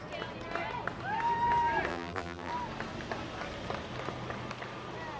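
Children's high voices calling out and cheering, the loudest a long held call about one and a half seconds in, over scattered sharp taps.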